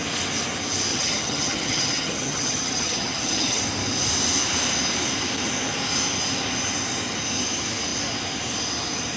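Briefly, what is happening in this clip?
Twin turbofan engines of a U-125A search-and-rescue jet running as it taxis, a steady jet roar with a high whine.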